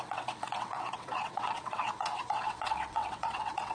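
A metal teaspoon stirring Turkish coffee in a white enamel cezve, clinking against the pot's sides about four or five times a second with a short ring on each clink.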